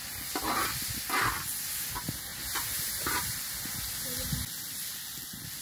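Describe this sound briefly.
Chopped vegetables sizzling as they fry in a wide, shallow metal pan.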